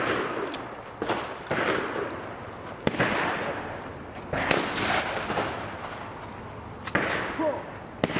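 12-gauge shotgun shots firing birdshot at clay targets: about ten bangs at irregular spacing, each trailing off in a long echo, and the sound cuts off abruptly near the end.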